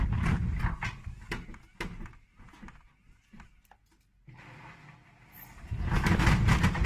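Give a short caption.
Hotpoint Ariston front-loading washing machine running an unbalanced load, with its tachometer disconnected and one shock absorber removed.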